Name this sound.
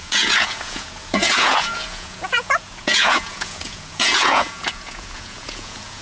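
wok stirring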